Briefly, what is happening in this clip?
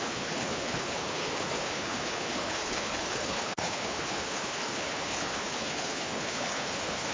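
Large cascading waterfall: water rushing and crashing into the pool below in a loud, steady roar.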